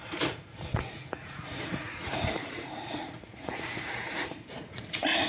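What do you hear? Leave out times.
Knocks and scraping from a person climbing down out of a ceiling access hatch onto an aluminium stepladder.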